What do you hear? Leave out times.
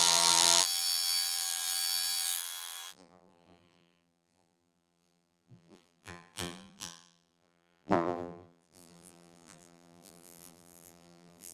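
Angle grinder with a thin cut-off wheel cutting through a steel hex key clamped in a bench vise, with a shop vacuum drawing off the dust.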